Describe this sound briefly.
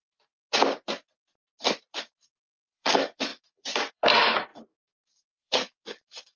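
Rider-Waite tarot deck being shuffled by hand: short crisp card snaps, many in quick pairs.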